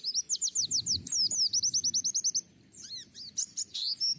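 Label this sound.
white-eye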